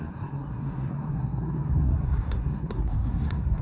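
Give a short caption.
Hands working a small Allen key into a plastic phone mount: uneven rustling and handling noise.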